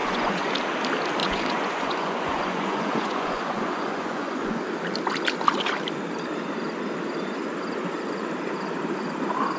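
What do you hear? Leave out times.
Shallow creek water rushing steadily over a riffle.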